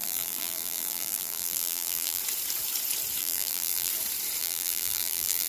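A stream of water pouring and splashing onto a leafy shrub, a steady hiss of spray with small drops ticking on the leaves. It cuts off suddenly at the end.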